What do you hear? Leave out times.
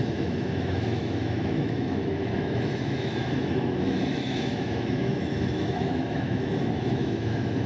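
Loud, steady rumbling noise, heaviest in the low range, like a passing train, with no beat or clear tone.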